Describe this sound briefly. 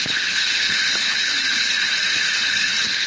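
Rig-moving trucks and their winches running under load as a drilling-rig draworks is lowered: a steady high-pitched whine over a constant hiss, with a few faint knocks.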